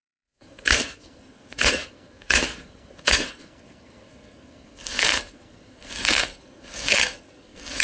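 Eight sharp cracks, about one a second, with silence between. There are four crisp ones, a short pause, then four slightly longer ones. They are the sound of a man's neck and back being cracked as another man twists his head and shoulders.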